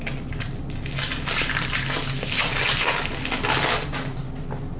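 Foil wrapper of an O-Pee-Chee Platinum hockey card pack being torn open and crinkled: a run of quick rustling crinkles through the middle, busiest just past halfway.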